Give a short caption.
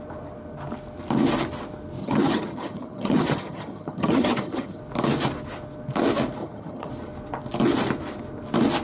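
Kitchen knife chopping green onion on a wooden cutting board.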